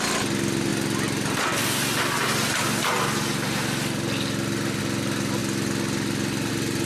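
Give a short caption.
A small engine running steadily.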